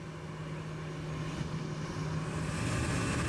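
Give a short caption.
Airbus A320-family twin-jet engines on the runway, a steady engine whine and rumble.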